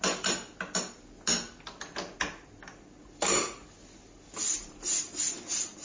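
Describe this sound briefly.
Metal gas-hob pan supports clattering and knocking against each other and the counter.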